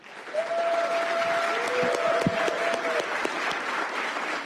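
Audience applauding, swelling up quickly and then holding steady, with a steady held tone over the clapping from about a half to two and a half seconds in.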